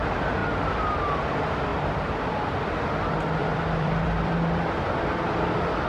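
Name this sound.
siren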